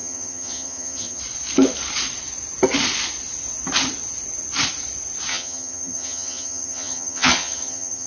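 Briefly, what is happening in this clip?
Insects droning steadily in one high tone, with about a dozen scattered, irregular knocks and taps over it.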